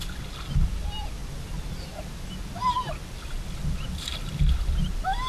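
A dog whining eagerly: short high whines that rise and fall in pitch, the clearest about three seconds in and again near the end, over a low rumble.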